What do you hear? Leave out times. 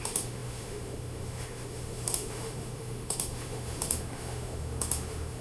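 Computer mouse clicking while navigating the DVR's on-screen menu.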